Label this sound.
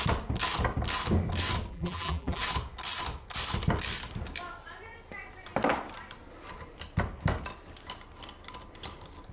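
ratchet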